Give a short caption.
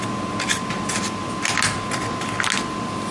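Soft clicks and taps of a silicone spatula pressing blueberries into cake batter in a baking tray, over a faint steady hum.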